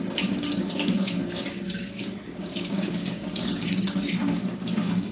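Kitchen tap running into a stainless-steel sink, the stream splashing over hands that squeeze and rinse a lump of wheat-flour dough, washing the flour out of it.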